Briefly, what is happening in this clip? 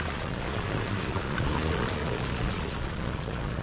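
Yamaha 300 outboard motors running at low speed, with water washing around the stern and wind on the microphone, all steady.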